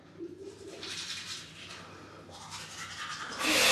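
Teeth being brushed with a manual toothbrush: a soft, repeated scrubbing. Near the end it gives way abruptly to a louder steady hiss.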